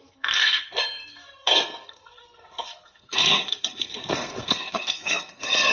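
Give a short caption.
A steel spoon scraping and clinking against a steel kadai as rice is stirred and scooped, in irregular bursts with short metallic rings.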